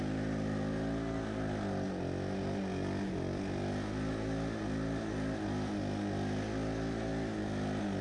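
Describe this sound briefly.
Can-Am 400 XT ATV's single-cylinder engine running under throttle.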